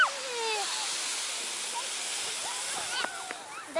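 Inflatable snow tubes sliding fast down packed snow: a steady rushing hiss that thins out near the end. High children's calls ring out over it in the first second and again briefly about three seconds in.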